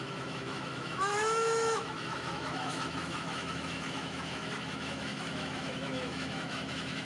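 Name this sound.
model train whistle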